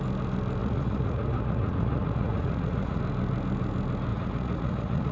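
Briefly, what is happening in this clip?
Narrowboat engine running steadily under way.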